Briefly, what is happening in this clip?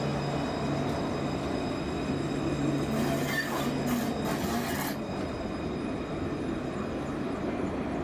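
Alstom Citadis 402 light-rail tram passing close by: steel wheels running on the rails with a low motor hum and a thin high whine.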